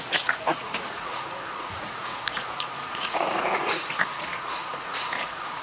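A litter of French bulldog puppies squirming and vocalizing, with two short noisy outbursts, one at the start and one about three seconds in, and small scrabbling clicks between them.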